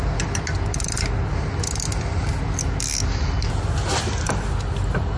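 Ratchet with a 12 mm deep socket loosening and winding out a diesel glow plug: short bursts of ratchet clicking, three times at about one-second intervals, with scattered single metal clicks.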